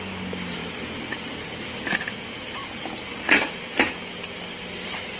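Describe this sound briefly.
Three sharp plastic clicks from the Spyder Spike 2 full-face helmet's visor lock being worked by hand.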